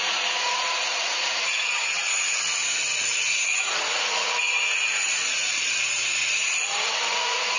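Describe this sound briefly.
Handheld electric circular-blade cutter grinding into a brick wall: a loud, steady whine mixed with the rasp of the blade in the brick.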